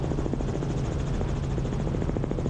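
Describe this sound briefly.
Helicopter in flight, picked up by a camera mounted outside the cabin.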